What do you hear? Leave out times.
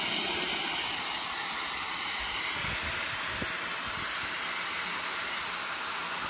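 Electric angle grinder sharpening the steel knives of a forage chopper, a steady hissing grind. The knives are being ground because they have gone dull.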